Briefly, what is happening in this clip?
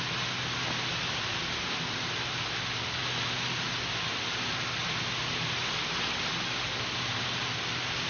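Steady rush of water and spray, with a low, even engine drone beneath it that holds constant throughout.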